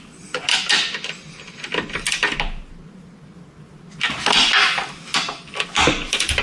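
Torque wrench ratcheting on the intake bolts of a 168F single-cylinder diesel engine, in several short bursts of clicks as the bolts are worked down side to side toward 9 foot-pounds.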